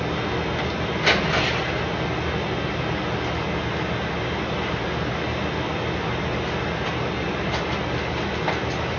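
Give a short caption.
A steady rumbling hiss runs throughout.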